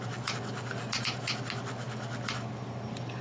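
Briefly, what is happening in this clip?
An eyeshadow brush scraping and tapping against skin and the felt mat.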